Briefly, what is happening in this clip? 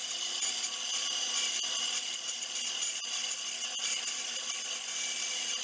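14-inch bandsaw running steadily while its blade cuts a small wooden disc, the blank turned on a circle-cutting jig.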